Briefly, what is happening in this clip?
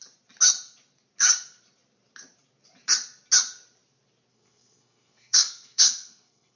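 A dog barking: about nine short, sharp, high barks, some single and some in quick pairs, with pauses between them.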